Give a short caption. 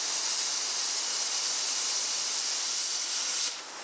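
Zeny Cut 50 plasma cutter cutting steel plate: a steady, loud hiss of the arc and compressed air.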